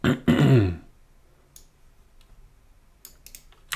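A man clearing his throat, a short sound and then a longer, louder one falling in pitch, then a few faint scattered clicks.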